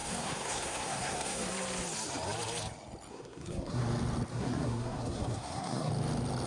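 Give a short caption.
Stihl petrol line trimmer running at high revs and cutting grass, its engine note wavering as the head swings through the growth.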